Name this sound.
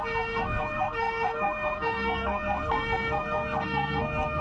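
siren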